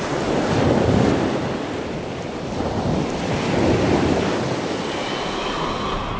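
Sea water rushing and surging like waves, swelling about half a second in and again about three and a half seconds in.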